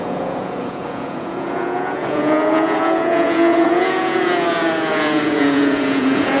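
Sport motorcycle engines at racing speed on a track. A faint drone of distant bikes comes first. About two and a half seconds in, one bike's engine note grows loud and high as it passes close by, then its pitch drops away as it goes past.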